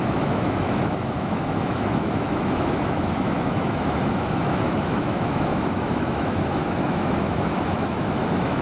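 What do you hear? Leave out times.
Muddy flash-flood water in an arroyo, rushing and churning out of concrete box culverts: a loud, steady rush of turbulent water.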